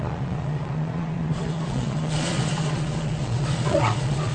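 A German shepherd gives one short bark about four seconds in, over a steady low hum.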